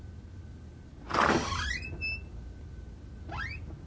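A door being opened: a sudden clunk of the latch about one and a half seconds in, followed by short, rising squeaks of the hinge, with one more squeak near the end.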